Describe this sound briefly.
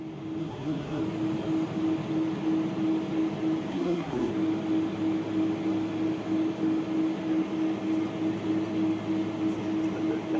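Cabin noise of a Boeing 777-200ER taxiing on its Pratt & Whitney PW4074D engines at low thrust.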